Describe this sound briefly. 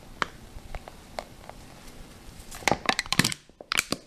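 A can of beer poured into a ceramic bowl, splashing and fizzing as it foams.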